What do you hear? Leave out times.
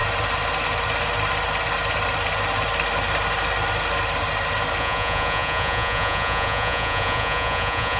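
Steady mechanical whirr and hum of a small motor running evenly.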